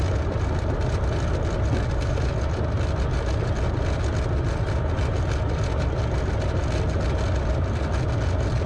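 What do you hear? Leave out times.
Single-engine light propeller aircraft's engine and propeller running steadily at low taxi power, heard from inside the cockpit as a deep, even drone.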